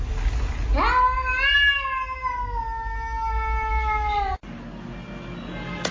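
A cat giving one long meow, about three and a half seconds long, that rises sharply at the start and then slowly sinks in pitch before cutting off abruptly. Afterwards there is a steady low hum and a single sharp click.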